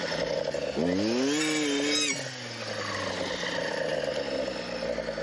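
Stihl clearing saw's engine running among brush, revving up about half a second in, holding high for about a second and a half, then dropping back to a lower speed. It revs up again near the end.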